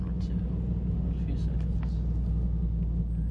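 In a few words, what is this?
car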